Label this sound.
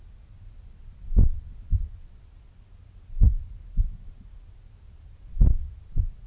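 heartbeat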